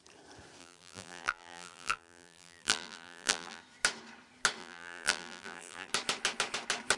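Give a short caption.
Hammer blows knocking the greased seat post down into the bike frame's seat tube: sharp single knocks at uneven intervals.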